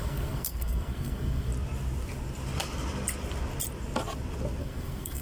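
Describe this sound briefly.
Metal spoon scraping and clicking against a plastic food container while eating, a few separate sharp clicks, over a steady low hum.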